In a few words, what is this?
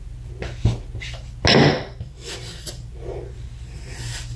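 object impact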